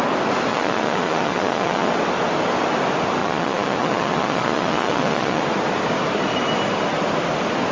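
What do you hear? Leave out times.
Steady, even rushing wash of city road traffic, blurred into a continuous noise like a waterfall with no single vehicle standing out.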